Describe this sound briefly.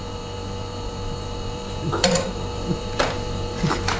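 Kitchen clatter of serving food: a spoon clinking a few times against a metal pot and a plate.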